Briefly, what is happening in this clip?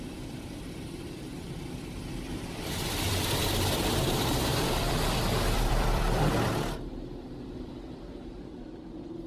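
Automatic car wash heard from inside the car.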